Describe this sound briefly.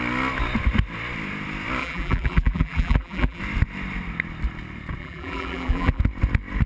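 Onboard sound of a dirt bike being ridden on a motocross track: the engine revs rise and fall again and again, with frequent short knocks from the bumps.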